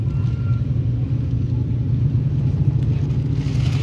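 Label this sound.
cat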